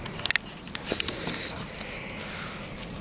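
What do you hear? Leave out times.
Scattered light clicks and taps of a screwdriver and gloved hands handling the plastic housing and wiring of an e-bike battery's LED panel, at irregular moments.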